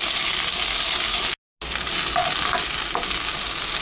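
Chopped onion and green chillies sizzling in hot oil in a non-stick kadai as they are sautéed and stirred with a spatula, with a few light spatula taps against the pan. The sound cuts out completely for a moment about one and a half seconds in.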